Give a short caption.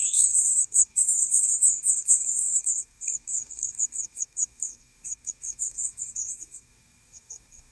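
House finch nestlings begging for food: a rapid, high-pitched chatter of calls while the adult feeds them. The chatter runs unbroken for most of the time.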